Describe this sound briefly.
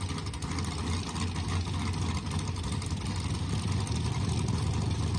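Drag car's engine running at low speed as it rolls up to the starting line, growing louder.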